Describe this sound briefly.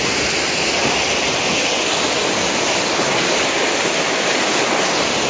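Mountain stream running over rocks: a steady rushing of water.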